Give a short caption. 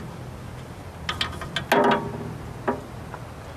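Handling noises at a sawmill's hydraulic fluid reservoir and fluid bottle.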